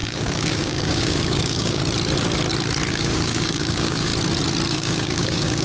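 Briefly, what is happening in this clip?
Hawker Hurricane Mk XII's Packard Merlin V12 engine idling steadily, propeller turning, with the aircraft standing still.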